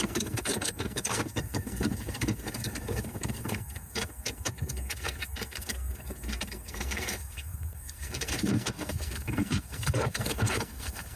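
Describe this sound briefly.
Irregular clinking, rattling and knocking of hand tools and metal parts being handled, in many short uneven strokes.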